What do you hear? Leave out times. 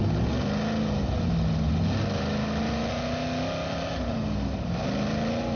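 Engine of a big-tyred mud-bogging vehicle driving through a mud pit, its tyres churning mud.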